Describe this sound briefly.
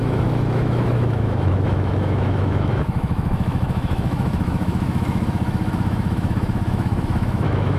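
Motorcycle engine running under way with steady engine and road noise and a few shifts in engine pitch.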